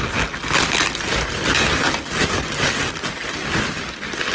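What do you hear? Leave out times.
Plastic packaging crinkling and rustling irregularly as it is handled and pulled open by hand, with a few sharper, louder crackles.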